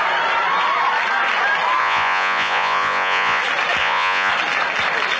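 Studio audience applauding and laughing steadily at a punchline, with scattered voices rising over the clapping.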